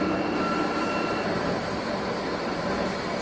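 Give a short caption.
Interior running noise of a Bombardier Flexity Berlin low-floor tram: a steady rumble and hiss with a faint high-pitched tone that comes and goes.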